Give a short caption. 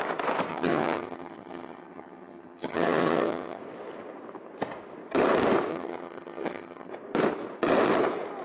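Aerial fireworks bursting, an irregular run of sharp bangs that each trail off in echo, some coming in quick clusters.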